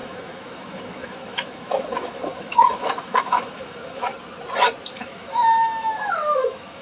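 Dog whining: a long whine about two-thirds in that slides down in pitch, with another beginning at the very end, after a few faint short clicks.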